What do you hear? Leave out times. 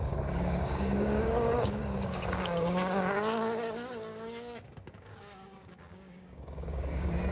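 Rally cars passing one after another at full speed, four passes in all. Each is a turbocharged four-cylinder engine revving hard, its pitch climbing and dropping sharply through gear changes as the car comes through the bend and away.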